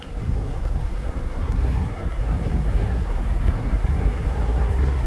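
Wind buffeting the microphone while a mountain bike is ridden along, a steady low rumble that gets louder about half a second in.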